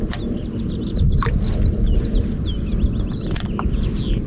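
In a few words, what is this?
footsteps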